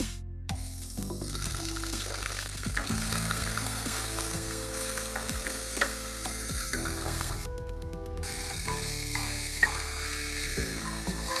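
Chopped onions, dried red chillies and curry leaves frying in hot oil in a nonstick pan, sizzling steadily as a wooden spatula stirs them. The sizzle starts about half a second in, breaks off briefly about two-thirds of the way through, and stops just before the end.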